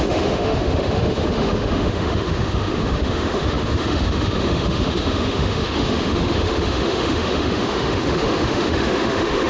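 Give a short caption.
Wind blowing on the microphone over the steady rush of breaking ocean surf.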